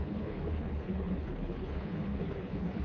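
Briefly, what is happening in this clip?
Side-by-side UTV engine running as it drives slowly through a rock mine tunnel, a steady low rumble.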